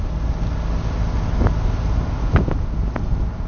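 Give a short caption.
Wind buffeting the microphone over the low steady drone of a small cruise boat's engine and the rush of its wake along the hull while it is under way.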